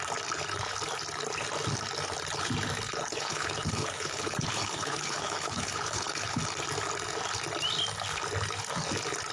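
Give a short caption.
Thin stream of water pouring steadily from a miniature hand pump's spout into a small basin and trickling over into a tank, with scattered small splashing ticks.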